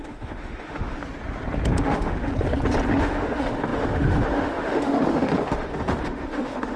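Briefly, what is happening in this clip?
Enduro mountain bike riding over a rocky dirt trail: tyres on loose stones and dirt, with the bike rattling and clattering over bumps.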